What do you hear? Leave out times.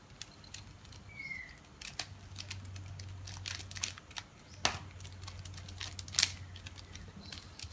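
A mirror cube (3x3 mirror-blocks puzzle) being turned by hand: an irregular run of plastic clicks and clacks as its layers rotate, with a few sharper snaps among softer ones.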